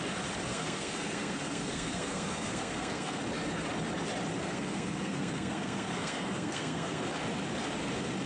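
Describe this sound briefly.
Heritage passenger train running at speed: carriage wheels rumbling and clattering on the rails as a steady, loud noise. It is heard from an open carriage window, partly through a tunnel.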